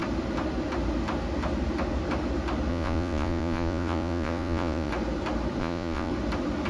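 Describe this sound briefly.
Steady low rumble of a jet airliner passing high overhead, with a fast, even ticking running through it.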